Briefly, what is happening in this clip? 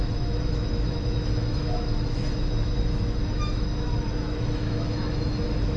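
Palm Jumeirah monorail running, heard from inside the car: a steady low rumble under constant whining tones, with a few faint clicks.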